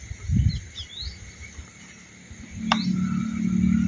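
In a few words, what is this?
birds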